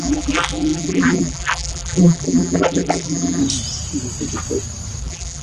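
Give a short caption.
A steady, faint, high-pitched drone of insects.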